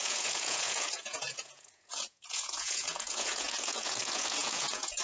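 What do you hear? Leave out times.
A Doritos bag being shaken, the tortilla chips rattling inside and the foil bag crackling, to mix the hot sauce through the chips. Two long bouts of hard shaking.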